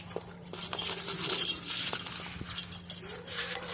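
Large dog's metal chain and collar rattling and clinking as the dog moves about on the leash, with faint whining from the dog.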